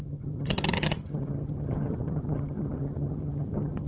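A 9-shot 'Z' fireworks cake of green strobe willow comets going off, with a low rumble under it. About a second in comes a quick, rattling run of crackles, and a few fainter crackles come near the end.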